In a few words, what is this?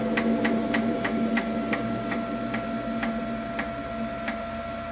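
lathe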